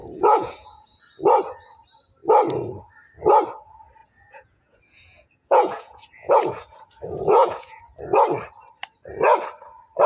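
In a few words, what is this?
dog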